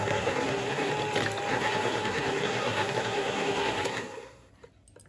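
Philips electric hand mixer running at a steady speed, its beaters whisking thin cake batter, with a steady motor whine. About four seconds in, the motor winds down in pitch and stops.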